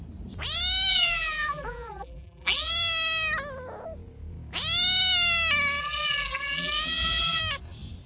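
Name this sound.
animal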